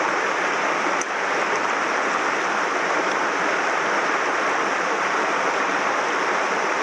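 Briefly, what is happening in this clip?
Mountain stream rushing over rocks through shallow rapids: a steady, loud rush of water.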